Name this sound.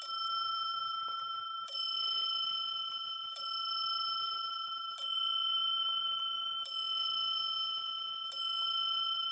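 clock bell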